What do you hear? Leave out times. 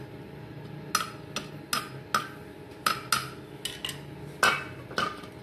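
Sharp metallic taps on a freshly welded steel plate, in quick runs of several taps with short gaps between runs. A faint steady hum from the switched-on inverter stick welder runs underneath.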